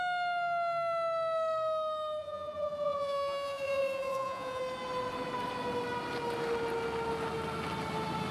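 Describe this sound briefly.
Fire engine siren sounding as the truck approaches and passes, over the truck's engine rumble.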